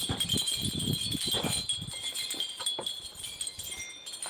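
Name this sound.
wind chime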